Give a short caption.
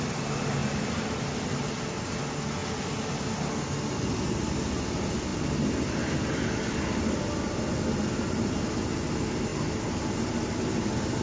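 A Haas EC-400 horizontal machining center running under flood coolant, heard through its closed enclosure.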